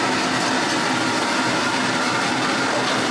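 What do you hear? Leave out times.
Oil sizzling steadily in a deep fryer as a kakiage vegetable tempura fritter fries, over a steady mechanical hum.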